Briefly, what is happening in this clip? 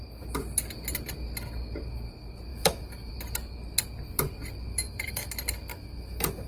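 Irregular small metallic clicks and clinks of a wrench turning a brake line fitting into an ABS hydraulic unit, a little at a time, over a faint steady high-pitched whine.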